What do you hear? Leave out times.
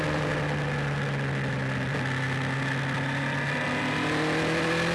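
Suzuki Hayabusa inline-four motorcycle engine in a race car, heard onboard while lapping hard. The engine note sweeps down and back up through braking, gear changes and acceleration, with a few quick sharp rises in pitch.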